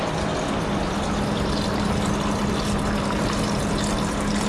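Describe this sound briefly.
Steady machinery rumble and hiss with a constant low hum, the kind of noise that fills a room of running diesel generator plant.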